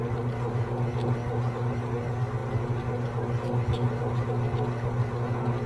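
Smeg 600-watt stand mixer's motor running with a steady low hum as its dough hook kneads a sticky bread dough. The dough is binding on the hook and spinning round with it rather than being worked.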